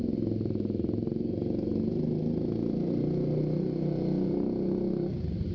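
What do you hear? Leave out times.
Kawasaki D-Tracker's single-cylinder engine running at low revs through an aftermarket Muscov exhaust as the bike is ridden slowly, with a steady exhaust note echoing inside a concrete parking garage.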